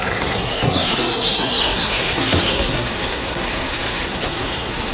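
Forest ambience: a steady background hiss with birds chirping, a brief rapid trill at the start, and two soft low thumps about a half and two and a half seconds in.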